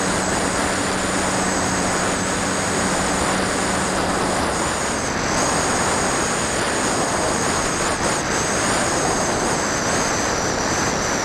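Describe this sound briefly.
Wind rushing past the onboard camera of a Phantom FX61 flying wing in flight, over the high whine of its electric motor and propeller, which wavers in pitch.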